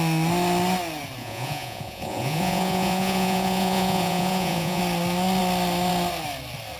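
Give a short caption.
Chainsaw running at high revs while carving into an upright log.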